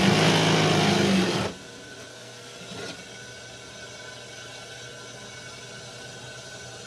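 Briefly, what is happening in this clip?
Juki industrial sewing machine.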